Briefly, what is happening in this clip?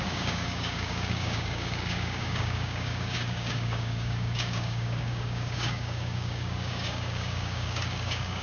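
Tractor engine running as it pulls a small square baler, with the baler's mechanism clicking and clanking irregularly.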